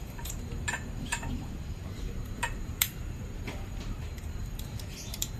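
Small metallic clicks and taps from brake pads and caliper parts being handled as brake pads are fitted into a bicycle's disc brake caliper: about half a dozen scattered clicks, the sharpest about three seconds in.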